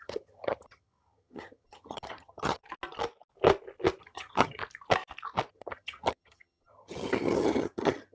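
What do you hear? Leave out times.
Close-miked eating of galbitang soup with glass noodles and rice.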